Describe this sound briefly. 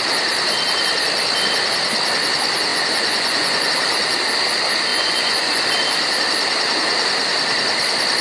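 Insect chorus, crickets trilling without pause: several steady high tones with a fast pulsing trill above them.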